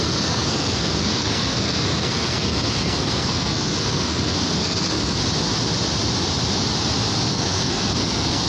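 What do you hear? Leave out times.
Loud, steady rush of water with no break or rhythm.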